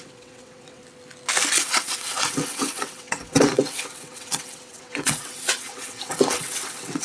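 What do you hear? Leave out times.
A knife sawing through a cling-film-wrapped sandwich on a wooden cutting board.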